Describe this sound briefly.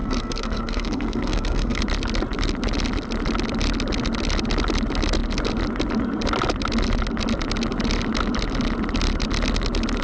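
Mountain bike tyres rolling over cobblestones, heard through a camera mounted on the bike: a continuous loud rumble and rattle as the wheels and frame jolt over the stones.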